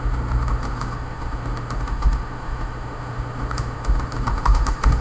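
Typing on a computer keyboard: scattered key clicks, with a quick run of them near the end, over a low steady hum.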